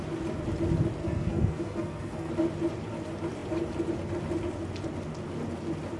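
Hurricane-force wind and heavy rain: gusts buffet the microphone with a low rumble over a steady rain hiss, and a low steady whistle keeps swelling and fading.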